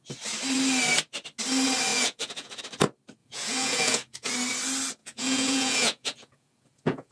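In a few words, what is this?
drill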